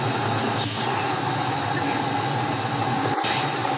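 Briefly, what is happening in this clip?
Strong wind blowing in a steady rush.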